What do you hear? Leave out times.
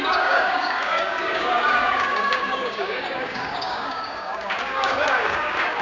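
Live basketball game in a sports hall: a basketball bouncing on the court amid loud, continuous shouting from many voices, fans and players.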